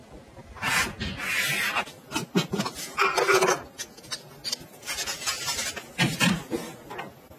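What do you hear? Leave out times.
A run of close-up handling sounds from household items: rubbing, scraping and soft knocks.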